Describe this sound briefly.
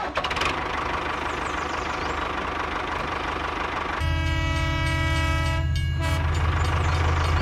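A train horn blowing in long, sustained blasts.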